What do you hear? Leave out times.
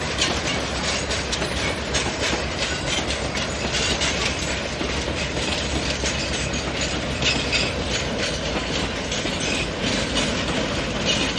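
Freight train rolling past with steady wheel clatter.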